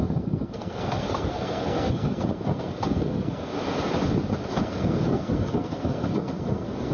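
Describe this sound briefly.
Steam-hauled heritage train's carriage running along the line, heard from an open carriage window: a steady rumble of wheels on rail with a few sharp clicks.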